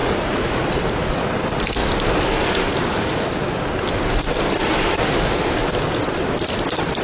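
Garden hose nozzle on shower setting spraying water onto a waxed car hood: a steady rain-like patter on the paint, with scattered sharp ticks of drops.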